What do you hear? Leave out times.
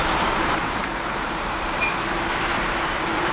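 Boeing 787-9 jet engines running at taxi power: a steady whine over a broad rush.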